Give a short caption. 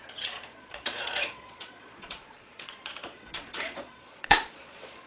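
Scattered light clicks and knocks of handling and movement.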